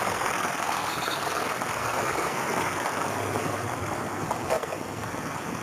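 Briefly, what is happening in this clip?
Street noise of vehicle engines running as traffic passes close by, over a steady hiss.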